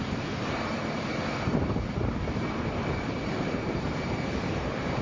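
Jet airliner taxiing: a steady rumble and rush from its turbofan engines, with a thin high whine held steady on top.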